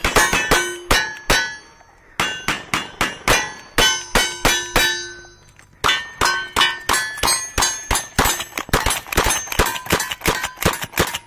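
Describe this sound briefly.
Rapid gunfire from two cowboy action shooters racing each other, including a lever-action rifle, with steel targets clanging and ringing after hits.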